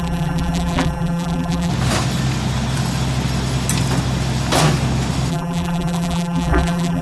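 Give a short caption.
Mack LE garbage truck's diesel engine idling steadily, with a handful of knocks and thuds as cardboard boxes and other bulk items are tossed into the McNeilus rear-loader hopper.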